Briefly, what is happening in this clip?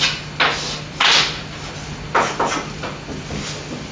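Chalk writing on a blackboard.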